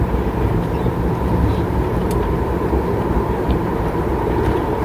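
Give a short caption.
Cabin noise of a Boeing 737 MAX 8 rolling onto the taxiway after landing, heard at a window seat over the wing: its CFM LEAP-1B engines idle with a steady whine over a low rumble.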